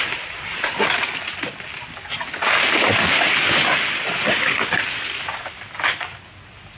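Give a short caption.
Oil palm fronds being worked with a long-poled harvesting sickle (egrek).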